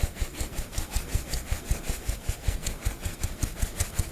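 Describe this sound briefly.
Fine-mesh sieve shaken over a glass bowl, sifting almond powder and powdered sugar onto meringue: a fast, even scratchy rhythm.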